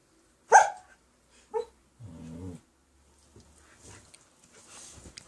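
Siberian husky and Samoyed play-fighting: one sharp, loud bark about half a second in, a shorter bark a second later, then a low growl lasting about half a second.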